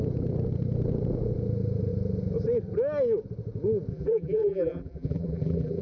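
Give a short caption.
Yamaha Factor 150's single-cylinder engine running steadily under way, with wind and road noise.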